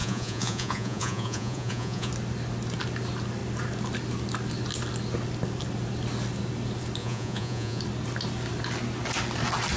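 A small dachshund eating from a plastic slow-feeder bowl: faint chewing with scattered small clicks, a few louder clicks near the end.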